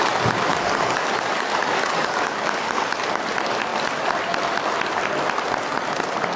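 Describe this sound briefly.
Audience applauding.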